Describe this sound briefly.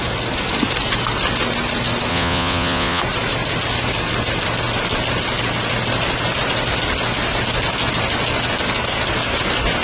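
Rooftop wildfire sprinklers spraying water over a shingle roof.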